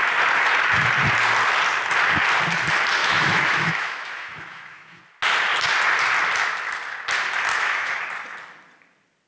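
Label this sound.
applause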